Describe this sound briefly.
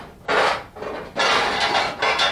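Cookware, pots, pans and dishes, clanking and clattering as they are shifted about in a lower kitchen cabinet while a casserole dish is dug out. It is a run of separate knocks and clatters.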